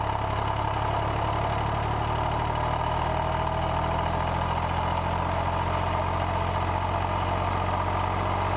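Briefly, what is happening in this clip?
Fendt tractor's diesel engine running steadily while the tractor drives, heard close up.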